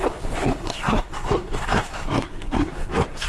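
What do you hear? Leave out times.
Refrozen shaved ice being bitten and chewed, a dense run of crisp crunching and crackling that goes on without a break.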